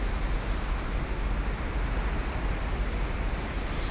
宜蘭市小東里, Yilan County - Heavy rain
Traffic Sound, Next to the railway, Heavy rain, Trains traveling through
Sony PCM D50+ Soundman OKM II